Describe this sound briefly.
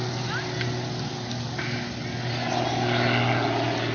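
Distant propeller-driven aerobatic plane's engine droning steadily overhead.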